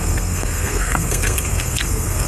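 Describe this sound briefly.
A man eating chicken curry and rice with his hand: a few short, sharp mouth clicks and smacks as he chews. Under them runs a steady low hum and a steady high hiss.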